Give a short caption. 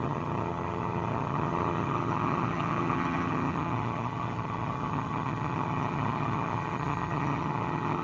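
Suzuki Belang R150 (Raider R150) single-cylinder four-stroke engine running at a steady cruise, heard on board from the rider's chest. The engine note rises and eases a little several times with the throttle. Low wind rumble sits on the microphone.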